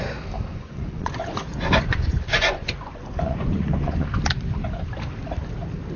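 Wind buffeting the microphone and water lapping and slapping against the boat's hull, with scattered small knocks and splashes.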